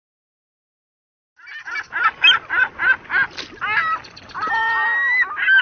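A flock of geese calling: after about a second and a half of silence, a rapid run of short calls, several overlapping, about four a second.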